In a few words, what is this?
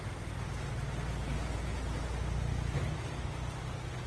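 background noise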